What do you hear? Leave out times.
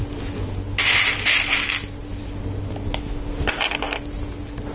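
Plastic LEGO Technic parts clattering and clicking as they are handled and pressed together: four short rattles, with a few single sharp clicks between them.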